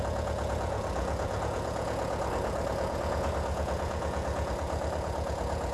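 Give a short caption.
Mahindra Jivo 245 DI tractor's diesel engine running steadily.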